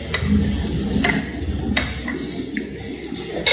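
Metal spoon and fork clinking against ceramic plates and bowls: several sharp clinks, the loudest about a second in and again near the end.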